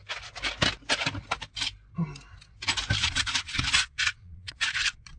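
Gloved hands rummaging among tools and parts on a workbench: an irregular run of rustling, scraping and light clattering.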